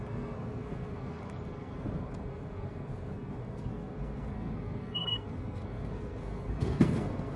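Drink vending machine's IC card reader giving a short double beep as a Suica card is tapped to pay, over the machine's steady hum; about a second and a half later a run of knocks and clatter as the bottle drops down into the dispensing tray.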